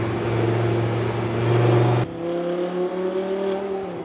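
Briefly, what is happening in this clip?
Audi R8 V10 performance's naturally aspirated 5.2-litre V10 running as the car drives.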